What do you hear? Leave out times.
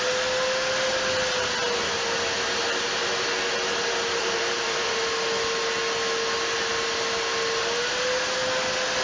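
Milwaukee magnetic drill press starting up and running steadily while drilling a 27/64-inch tap-drill hole in the steel bench top with a stubby bit.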